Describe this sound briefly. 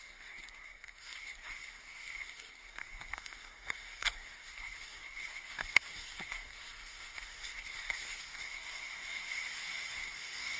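Sea water rushing and breaking around a kayak riding in through the surf.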